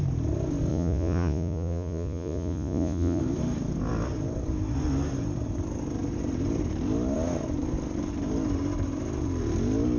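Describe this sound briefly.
Beta Xtrainer 300 two-stroke enduro motorcycle engine heard from on board, revved up and down as the bike is ridden over rocks and ruts, with several short dips where the throttle is shut off.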